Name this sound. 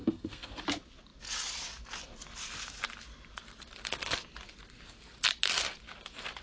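plastic bag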